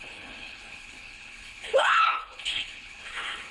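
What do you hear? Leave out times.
Steady room hiss with a few light knocks.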